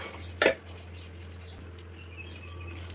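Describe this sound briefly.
Hands mixing and squeezing grated bottle gourd with gram flour in a stainless-steel bowl: soft squelching and pattering with scattered light clicks.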